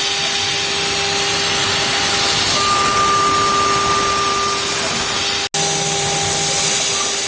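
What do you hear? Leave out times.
CNC milling machine cutting a CPU water-cooler top: the spindle runs with a steady whine over a hiss of cutting and coolant spray.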